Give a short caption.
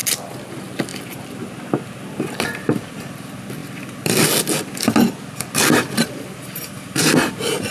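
A heavy cleaver chopping lemongrass stalks and ginger on a wooden chopping block: sharp knocks in quick runs separated by pauses, a few blows leaving a short metallic ring from the blade.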